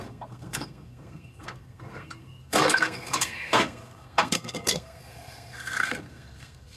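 Socket wrench clicking and clanking on a riding mower's blade bolt as the bolt is tightened, with the blade held by a wood block. A run of sharp metal knocks comes a little under halfway through, and another near the end.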